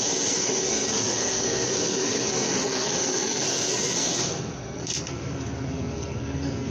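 Hair dryer blowing steadily, then switched off about four and a half seconds in; a single sharp click follows a moment later.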